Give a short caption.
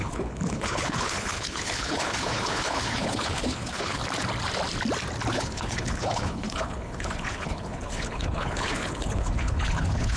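River water running along the bank, with scattered clicks and crackles close to the microphone throughout.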